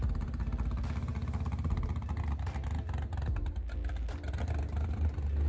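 Engine of a race-built Pontiac GTO drag car running at a steady, loud idle.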